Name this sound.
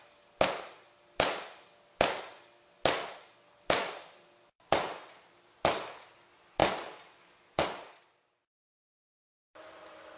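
hammer and knife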